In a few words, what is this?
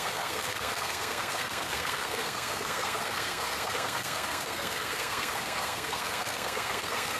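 river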